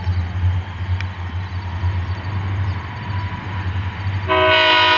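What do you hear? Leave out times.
Freight train's EMD diesel locomotives passing with a steady low engine drone, and a multi-chime locomotive horn sounding two long blasts, a short one and a final long one: the standard grade-crossing signal.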